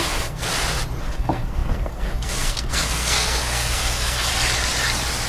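Garden hose spray nozzle spraying water onto a fish-cleaning table, rinsing off fish scales; the hiss of the spray gets louder about three seconds in.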